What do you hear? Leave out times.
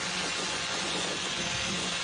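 Angle grinder running without a break, grinding down weld seams on a steel car floor pan.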